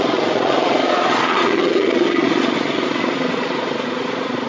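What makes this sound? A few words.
motor vehicle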